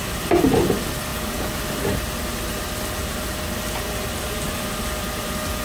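Onions and ground spices frying in oil in a wok, a steady sizzle, with a sharp click and a brief louder rattle about half a second in.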